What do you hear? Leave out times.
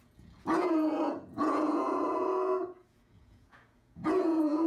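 Young bloodhound barking in deep, drawn-out barks, about nine of them in clusters with pauses between. This is a protective, aggressive reaction to a stranger in the house.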